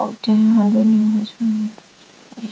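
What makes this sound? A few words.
human voice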